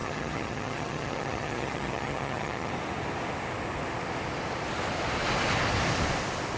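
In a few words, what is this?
ocean waves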